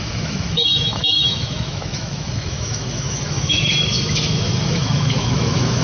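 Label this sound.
vehicle horn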